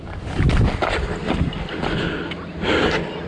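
Footsteps crunching irregularly over stony ground, with a few sharp clicks, the sharpest about one and a half seconds in.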